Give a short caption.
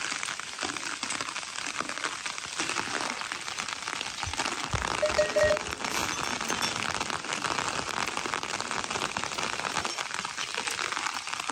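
Steady rain falling, with many small drops ticking against the surfaces.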